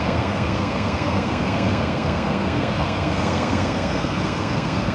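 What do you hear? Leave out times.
Industrial axial exhaust fan with an aluminium impeller and WEG electric motor running: a steady, loud rush of air.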